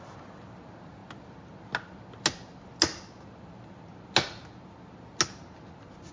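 Plastic automotive trim clips on a Tesla Model S glove box trim panel snapping loose as the panel is pulled off: five sharp snaps at uneven intervals, starting about one and a half seconds in, the first one lighter.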